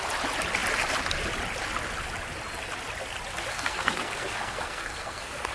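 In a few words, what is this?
lake waves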